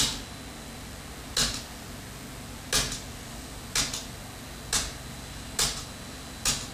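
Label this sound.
keyboard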